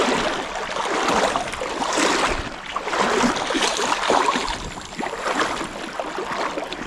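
River water splashing and rushing, swelling and fading in uneven surges about once a second.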